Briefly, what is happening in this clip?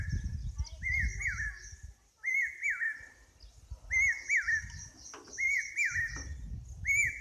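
Common hawk-cuckoo (brainfever bird) calling.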